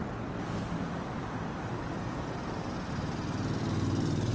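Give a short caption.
Supercar engines, Ferrari V8s among them, pulling away through city traffic in a string of short clips. The engine notes rise under acceleration over a steady wash of traffic noise.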